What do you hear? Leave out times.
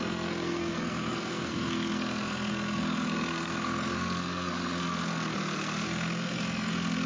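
1996 Rosco RB48 road sweeper's engine running steadily as the machine drives along.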